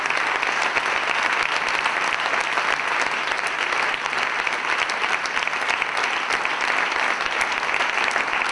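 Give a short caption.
Audience applause, many hands clapping steadily and without letup.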